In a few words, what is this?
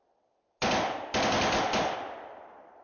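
rifle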